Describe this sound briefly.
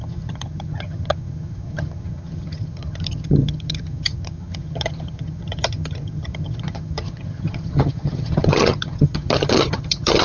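Plastic Lego pieces clicking and clattering as they are handled and pressed onto a baseplate, in scattered clicks and short bursts of rattling, over a steady low hum.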